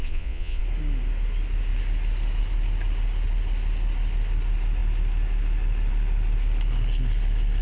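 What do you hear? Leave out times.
Diesel locomotive approaching, its engine running with a steady low drone that grows slowly louder as it nears.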